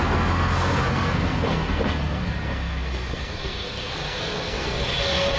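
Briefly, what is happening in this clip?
A heritage diesel multiple unit pulling away along the platform, its diesel engines running with a steady low drone and its wheels clicking over the rail joints.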